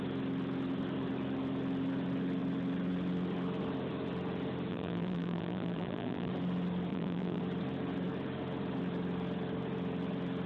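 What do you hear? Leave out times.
Light aircraft's engine and propeller droning steadily at climb power, heard from inside the small cabin as the plane climbs away after takeoff.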